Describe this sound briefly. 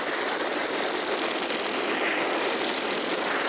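Light propeller aircraft's piston engine and propeller running at takeoff power, mixed with heavy wind rush on the microphone in the cockpit, steady through the takeoff run and climb.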